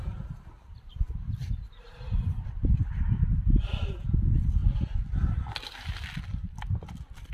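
Wind buffeting the microphone in irregular gusts, with light rustling and scraping now and then.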